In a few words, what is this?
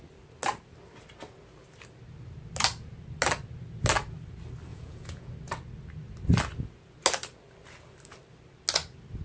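slime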